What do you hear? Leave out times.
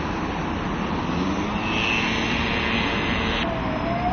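Steady street traffic noise, with a siren wailing in the distance.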